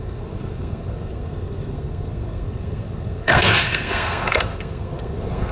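A single shot from a Beeman QT-GP .22 air rifle about three and a half seconds in: a sharp crack with a short ringing tail. A fainter click follows about a second later.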